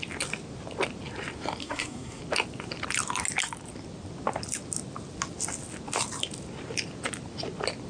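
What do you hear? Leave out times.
Close-miked chewing of soft strawberry crepe cake with cream: a steady run of many short mouth clicks and smacks.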